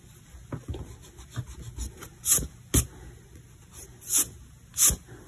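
Pencil scratching on sketchbook paper in short strokes, then several brief brisk rubs and swishes across the paper as a hand brushes over the page.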